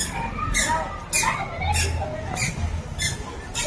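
A rapid series of short, high-pitched squeaky chirps, each falling in pitch, repeating about two or three times a second, with faint voices underneath.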